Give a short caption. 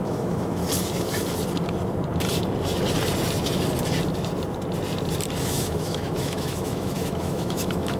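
Car driving, heard from inside the cabin.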